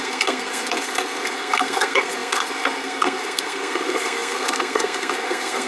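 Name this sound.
handling noise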